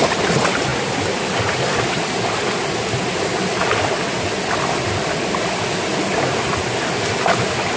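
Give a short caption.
Steady rush of flowing stream water.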